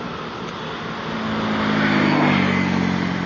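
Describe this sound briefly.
Road traffic going by, one motor vehicle after another swelling and fading.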